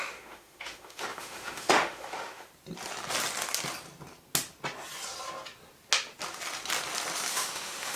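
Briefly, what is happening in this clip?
Plastic bag crinkling as it is opened and shaken, with the 3D puzzle pieces clattering and clicking onto a wooden table as they are poured out and spread by hand.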